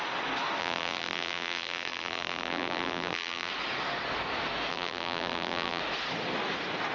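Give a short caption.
Steady, loud, even machine noise from a hooded CRT dismantling station while a cathode-ray-tube glass funnel is worked on the machine table.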